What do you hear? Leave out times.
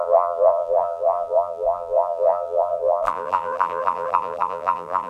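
Waterslager canary singing the klokkende tour.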